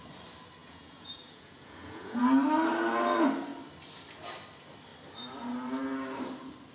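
A cow mooing twice: one long, loud moo a couple of seconds in, then a second, quieter moo near the end.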